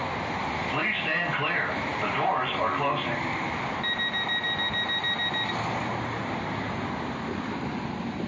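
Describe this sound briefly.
The interior of a Metro light-rail car standing at a station, with the car's steady running hum.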